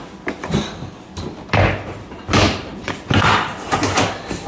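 Hard plastic clunks of Milwaukee Packout toolboxes being handled as the top box is taken off the crate: four sharp knocks under a second apart, beginning a little under two seconds in.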